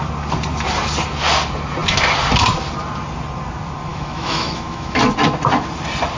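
Scattered clicks, knocks and rattles of hands and tools working the transmission cooler line fittings off a radiator, over a low hum for the first half.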